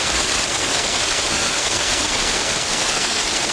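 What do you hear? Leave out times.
River water rushing over rocks in shallow white-water rapids below a dam: a steady, loud rush.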